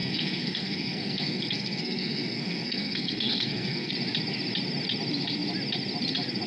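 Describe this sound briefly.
Insects calling.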